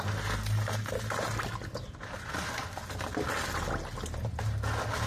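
Dried guajillo chiles rustling and crackling as they are dropped from a plastic tub into a pot of water and pressed under by hand, with light splashing.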